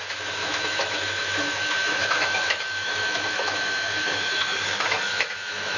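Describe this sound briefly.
Automatic switch assembly machine running: a steady low hum under dense, continuous rattling and clicking of parts and mechanisms.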